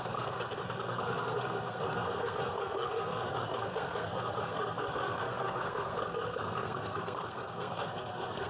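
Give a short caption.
Scroll saw running and its blade cutting through a thick wooden blank, a heavy compound cut, with a steady buzz throughout.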